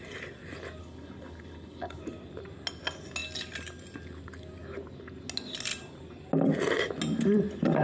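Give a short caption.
Metal spoon clicking and scraping against a ceramic plate while soup is eaten, in scattered light clinks.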